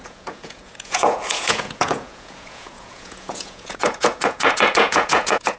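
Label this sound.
knife chopping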